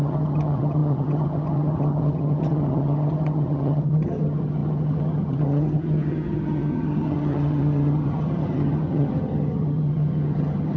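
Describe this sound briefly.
Nissan 370Z's 3.7-litre V6 through a Fast Intentions exhaust with carbon-fibre resonators and non-resonated high-flow cats, heard from inside the cabin. It drones steadily at cruise.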